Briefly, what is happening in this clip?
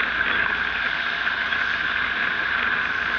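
Steady rushing noise of a bicycle ride on a wet road, picked up by a bike-mounted action camera: tyre hiss on wet tarmac mixed with wind over the microphone.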